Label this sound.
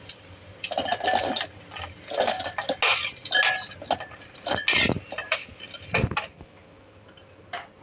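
food chopper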